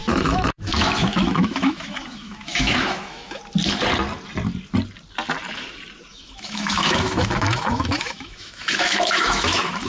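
Water gushing out of a pipe and splashing, coming in uneven surges with a lull about halfway through.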